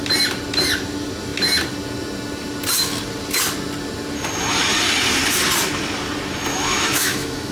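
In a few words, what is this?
servo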